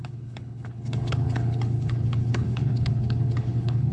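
Quick footsteps running up concrete steps: a run of light taps, about four or five a second, over a steady low rumble that grows louder about a second in.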